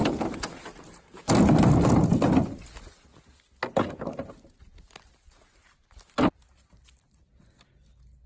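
Dry sticks and branches tossed into a wooden box, clattering and knocking on the boards. The loudest crash, a big armful landing, comes about one and a half seconds in, with a single sharp knock near the end.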